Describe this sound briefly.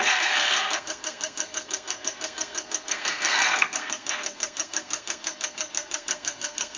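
Point Swiss electro-stringer's electric tensioning motor, switched on with a sharp start.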